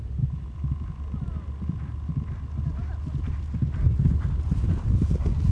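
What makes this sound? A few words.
horse hooves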